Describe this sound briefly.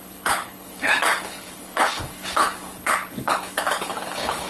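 Ping pong ball bouncing on a hard surface: about seven sharp light clicks.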